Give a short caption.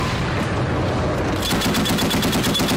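Automatic machine-gun fire mixed with explosions.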